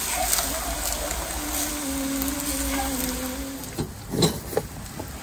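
A steady faint hiss with a wavering buzz for a couple of seconds, then a few sharp metallic clicks near the end as the chains holding the chickens in the tandoor are handled.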